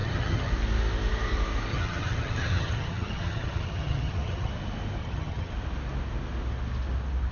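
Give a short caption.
City street traffic with a heavy engine, such as a bus or truck, running close by.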